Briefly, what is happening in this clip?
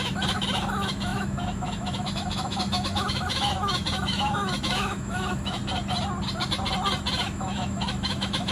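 White-breasted waterhens calling.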